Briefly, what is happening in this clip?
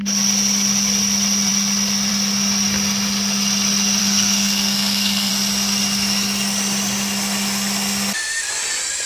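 Small electric motor and plastic gears of a Lego Technic model running with a high, steady whine.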